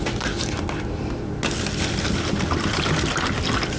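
Water poured from a plastic bottle into a foil-lined plastic tub holding borax powder, a steady trickling pour that starts about one and a half seconds in.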